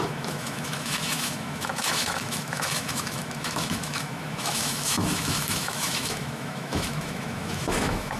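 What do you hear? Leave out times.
Kitchen handling sounds.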